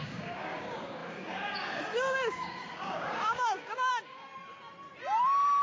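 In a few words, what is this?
scoreboard horn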